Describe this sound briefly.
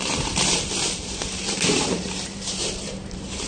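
Thin black plastic parcel bag crinkling and rustling as small hands pull at it and tear it open, in irregular scrunching handfuls.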